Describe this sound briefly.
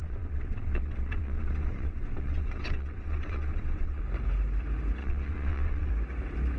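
Polaris RZR side-by-side driving on a rough dirt road: the engine runs steadily under a heavy low rumble, with frequent short knocks and rattles as the machine jolts over rocks and ruts.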